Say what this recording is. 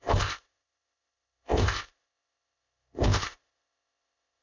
Sound effects > Human sounds and actions
kick w bone crunch inspired by tmnt 2012 w whoosh
sounds of punches inspired by tmnt 2012 w combo punches.
swoosh, martial-arts, crunch, fighting, kill, combat, brawl, break, whip, air, TMNT, karate, punch, hit, jeffshiffman, kung-fu, fight, battle, melee, hand-to-hand, combo, martialarts, bone, fist, kick, hand, fighter, ninjutsu, punching, attack